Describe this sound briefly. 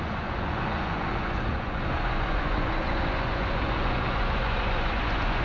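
Diesel engine of a 1987 Peterbilt concrete mixer truck idling steadily.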